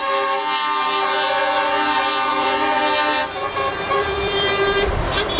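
Lorry air horns: a long steady blast that cuts off about three seconds in, then a second shorter blast near the end over the low engine rumble of passing tractor units.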